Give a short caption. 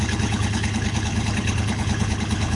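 1978 GMC Suburban's original 350 V8 with its Quadrajet carburettor idling steadily while it warms up after a cold start.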